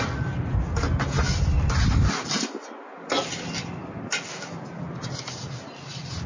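Metal shovel digging and scraping through loose soil in a string of rough scrapes, with two sharp knocks about three and four seconds in.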